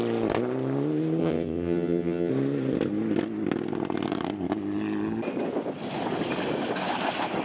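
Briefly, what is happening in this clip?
Mitsubishi Lancer Evolution rally car's turbocharged four-cylinder engine revving hard under acceleration. The pitch climbs, drops at each gear change and climbs again, several times over.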